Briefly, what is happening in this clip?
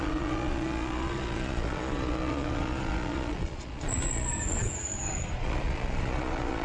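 Lamborghini race car's V10 engine heard from inside the cockpit on a qualifying lap. The revs repeatedly climb under throttle, fall away into corners.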